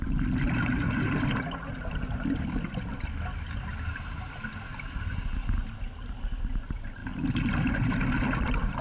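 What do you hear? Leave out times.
Scuba diver breathing underwater through an open-circuit regulator: a hiss on each inhale.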